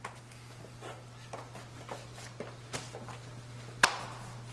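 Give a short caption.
Light footsteps and small handling taps and shuffles over a low steady hum.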